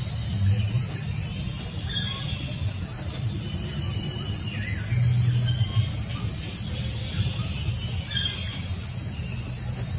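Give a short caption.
Tropical insects droning steadily on one high pitch, with scattered short chirps and a low hum underneath.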